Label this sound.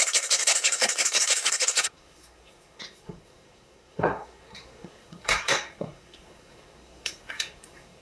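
knife chopping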